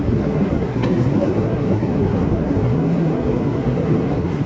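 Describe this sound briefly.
Steady cabin noise inside an Airbus A320 on approach: a low engine drone and rushing airflow, heard from a seat over the wing, with the flaps extended. It stays even throughout, with no change in engine power.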